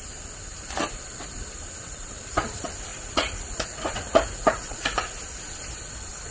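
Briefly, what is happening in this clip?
Irregular sharp knocks and clicks, some single and some in quick clusters.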